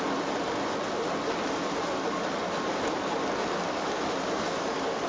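Cab noise of a Class 87 25 kV AC electric locomotive running at speed: a steady rumble of wheels on rail and traction equipment. Near the end, a brief high ringing tone sounds over it.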